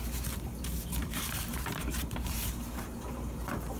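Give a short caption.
Paper envelope and stickers being handled: scattered soft paper rustles and light taps.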